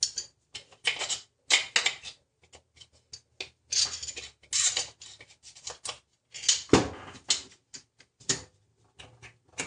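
Steel AK-74 parts being handled and fitted back together by hand: irregular metallic clicks, clacks and short scrapes, with the loudest clack about seven seconds in.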